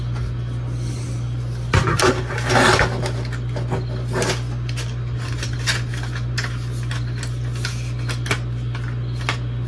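Plastic robot-kit body and cover being handled and fitted together: two sharp clacks about one and a half seconds in, a brief rubbing scrape just after, then scattered light clicks, over a steady low hum.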